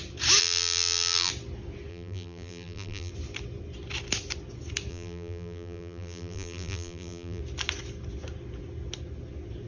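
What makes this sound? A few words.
electric screwdriver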